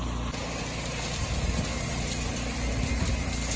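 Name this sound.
pressure washer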